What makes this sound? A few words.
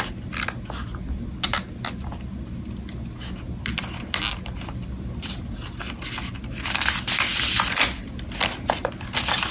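paper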